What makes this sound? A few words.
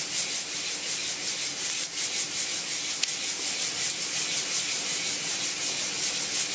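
coffee roaster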